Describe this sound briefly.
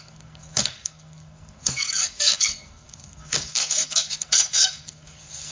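Cold Steel Bushman knife chopping into 1/2-inch plywood.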